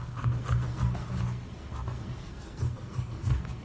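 Scissors snipping through printed fabric in a run of short cuts, over a faint low hum.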